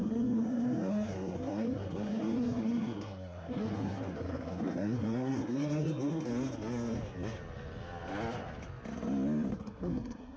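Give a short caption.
Yamaha YZ250X two-stroke dirt bike engine being ridden off-road, its pitch rising and falling again and again as the throttle is opened and rolled off, heard from the rider's helmet camera.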